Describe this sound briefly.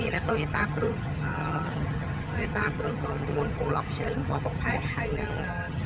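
A person talking continuously over a steady low rumble of outdoor street traffic.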